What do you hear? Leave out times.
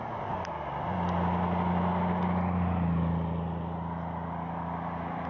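A modified car's engine running at steady revs as the car drives past and away, over the hiss of tyres on wet tarmac.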